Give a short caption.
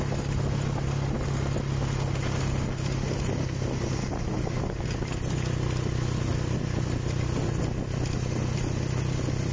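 A motor vehicle's engine running steadily at cruising speed, a constant low hum with wind and road noise over it.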